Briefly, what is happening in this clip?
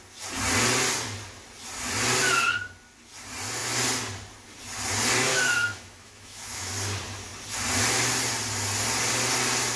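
Rebuilt 440 big-block V8 idling steadily.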